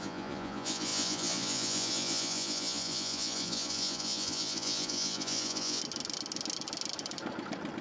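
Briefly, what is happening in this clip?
Outboard motors running steadily at low speed, a continuous low hum. A high hiss comes and goes several times over it.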